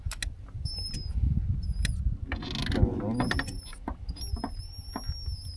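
Bow-mounted Minn Kota trolling motor whining at one high pitch, cutting in and out in spells of a second or more, among scattered clicks and creaks over a low rumble.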